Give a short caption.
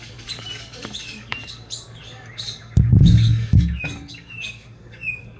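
Small birds chirping: many short, quick downward chirps repeated throughout.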